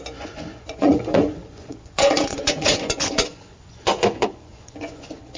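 Metal parts of a leaf-vacuum blower housing being handled and taken apart, with clinks and clanks. There are several sharp metallic knocks with short ringing, about a second in, around two seconds and around four seconds.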